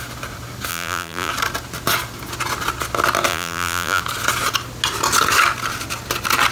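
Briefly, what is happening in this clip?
Cardstock paper being handled and pressed by hand: faint, irregular scratchy rustles and small clicks as glued paper tabs are pinched together along the seam of a folded paper box.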